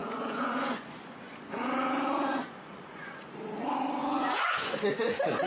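Small long-haired dog growling while guarding a wrapped present: three held growls of about a second each, then a sharp bark and a quick flurry of snarls and barks near the end.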